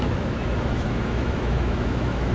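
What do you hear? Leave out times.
Steady rushing noise beside a stationary KTX high-speed train at the platform.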